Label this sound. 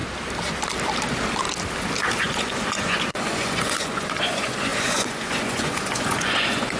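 dog chewing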